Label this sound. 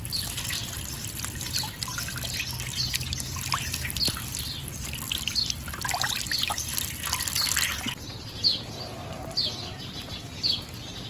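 water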